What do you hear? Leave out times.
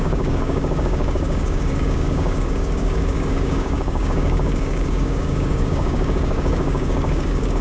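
Helicopter in flight: engine and rotor running steadily and loudly, several constant tones over a dense roar, with no change in pitch or level.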